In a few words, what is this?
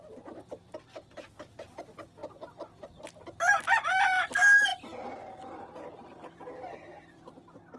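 rooster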